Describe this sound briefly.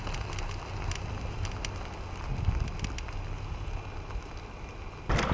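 A 2024 Toyota Land Cruiser on a dirt road: a low, even rumble of tyres with scattered small ticks of gravel.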